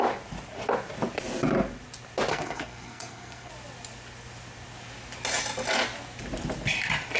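Plastic hair tools and bottles being picked up and set down: scattered light clicks and knocks, with a louder clatter about five and a half seconds in and a few more clicks just after.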